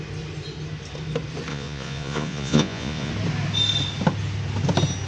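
Knocks and clatter of hands working plastic engine-bay parts as a new paper air filter element is pressed into its air cleaner box, with a sharp knock about two and a half seconds in and two more near the end, over a steady low hum.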